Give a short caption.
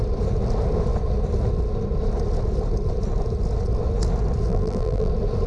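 Steady wind and road noise on a GoPro riding on a racing bicycle at speed, heaviest in the low end, with scattered light clicks.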